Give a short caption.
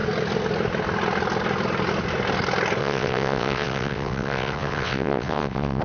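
English Electric Class 37 diesel locomotive passing with a train of coaches, its V12 engine running with a steady note that grows louder as it nears.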